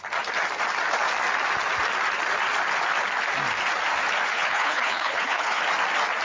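Audience applauding: many people clapping at once in a dense, steady wash that starts suddenly and holds at an even level.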